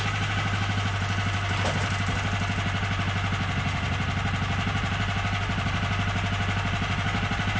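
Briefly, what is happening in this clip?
Portable bandsaw mill's gas engine running steadily at idle.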